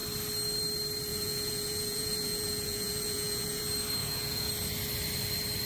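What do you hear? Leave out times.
HSD 120 mm ten-blade electric ducted fan with a 52-size, roughly 640 kV motor, run on a 12S battery and held at high throttle for a static thrust test.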